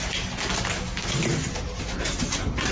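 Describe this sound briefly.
Scattered light clicks and rustles of hands handling a paper tissue and tableware at a dining table, a few sharp ticks spread irregularly through the moment.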